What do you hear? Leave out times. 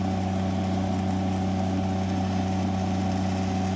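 An engine running steadily.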